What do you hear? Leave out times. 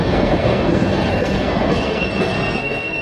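Freight train tank cars rolling past with a heavy rumble of wheels on rail.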